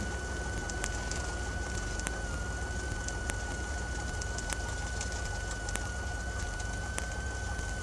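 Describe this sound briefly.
Steady drone of a Cessna 172M's four-cylinder Lycoming engine in flight: a low hum with a single high whine that slowly sinks in pitch, and scattered faint clicks.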